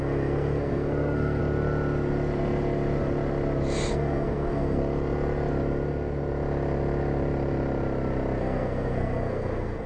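2017 Yamaha Grizzly 700 ATV's single-cylinder engine pulling steadily under load as the machine climbs a steep trail, with a brief hiss about four seconds in. The engine eases off near the end.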